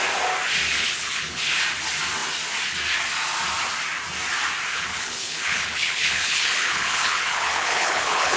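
Hand-held shower head spraying water over a dog's wet coat: a steady hiss of running water that swells briefly now and then.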